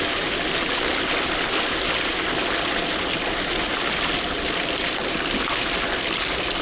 kautenbach, fountain
A small fountain placed in the village center nearby a playground and a public parking place.
Kautenbach, Brunnen
Ein kleiner Brunnen in der Dorfmitte neben einem Spielplatz und einem öffentlichem Parkplatz.
Project - Klangraum Our - topographic field recordings, sound objects and social ambiences